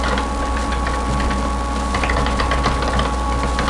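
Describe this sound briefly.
Computer keyboard typing in irregular runs of keystrokes, over a steady low hum and a faint constant high tone.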